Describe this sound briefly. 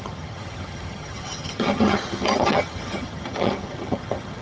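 A few faint clicks and scrapes of a screwdriver working a small screw into a model locomotive's metal smoke box and footplate.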